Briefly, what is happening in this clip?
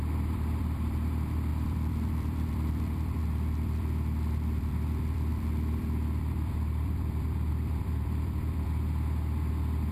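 Cessna 172's piston engine and propeller running steadily in flight, a constant low drone heard from inside the cabin.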